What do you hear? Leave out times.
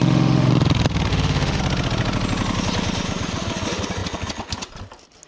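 Wheel Horse lawn tractor's engine running hard, its revs dipping and picking up again several times.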